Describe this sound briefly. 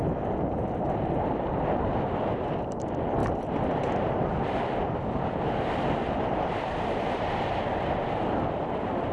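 Wind buffeting the microphone of a mountain bike's point-of-view camera during a fast downhill run on a dirt trail, mixed with the rumble of the tyres and rattle over the ground.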